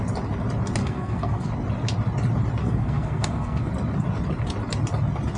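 Chickens pecking at feed: scattered, irregular light clicks, a few a second, over a steady low hum.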